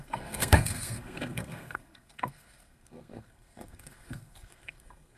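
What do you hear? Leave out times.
Knocks and thumps in a small wooden fishing boat as a freshly landed red snapper is put down in the hull and the longline handled.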